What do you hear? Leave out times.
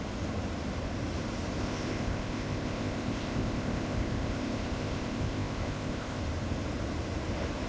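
Steady rush of ocean surf breaking over a rocky shore, with wind buffeting the microphone.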